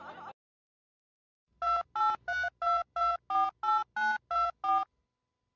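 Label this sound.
telephone tones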